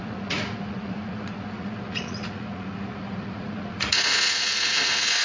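Welding arc laying a tack weld on a steel frame: a loud, even hiss that starts suddenly about four seconds in and lasts about two seconds, the weld made with the shielding gas on. Before it, a steady hum with a few sharp clicks.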